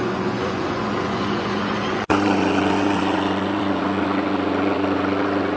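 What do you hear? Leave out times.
Steady engine drone from a moored tug and barge.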